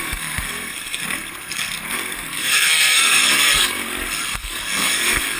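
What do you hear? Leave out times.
Dirt bike engine revving up and down as it is ridden along a rough dirt trail, the pitch rising and falling with the throttle.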